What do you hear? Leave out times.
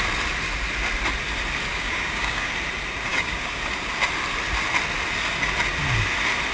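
Whitewater rapids rushing around an inflatable raft.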